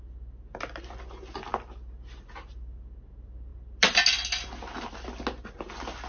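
Rummaging through a small cardboard box of scrap metal fittings: scattered clinks and knocks of small metal parts, then a louder burst of rustling and rattling just after three and a half seconds in that dies away over a couple of seconds.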